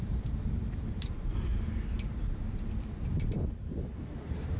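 Steady low rumble of wind buffeting the microphone. Scattered light metallic clicks come from an adjustable wrench working on a small brass-and-steel coolant bleed valve, several close together a little past the middle.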